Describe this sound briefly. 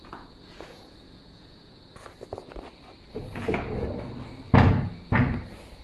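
Sliding cabinet doors being handled: scattered knocks, clicks and thumps as the panels are moved along their track and bumped against the frame, mixed with a few footsteps.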